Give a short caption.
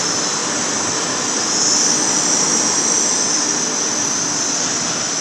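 CNC lathe turning a large steel roll, the spindle running and the tool cutting the steel. The sound is a loud, steady machine noise with a strong high-pitched edge.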